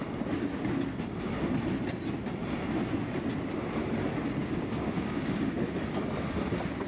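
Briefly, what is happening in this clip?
Freight train cars rolling past at speed: a steady rumble of steel wheels on rail, broken by frequent irregular clicks and clacks.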